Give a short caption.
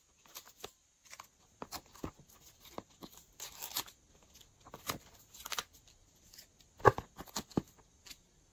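Scattered soft clicks and taps of modelling-clay shapes being pressed out of a silicone mould and set down on slime.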